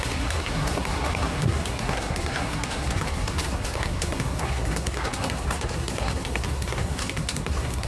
Suffex Green Lane, GA - Water Dripping After Downpour
A recording made on a gloomy, miserable day. You can hear water dripping from the roof of the apartment and dripping into a large puddle near a rain gutter. Some of the water also hits a metal container kept near the side of the house, which produces a characteristic "clink" sound. Recorded on a patio with Tascam Dr-22WL.